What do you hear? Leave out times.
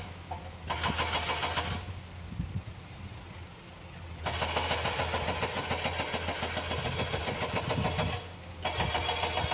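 Heavy diesel earthmoving machinery at work.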